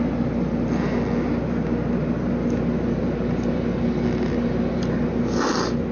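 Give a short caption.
A person chewing hot wings, with faint wet mouth clicks over a steady background hum.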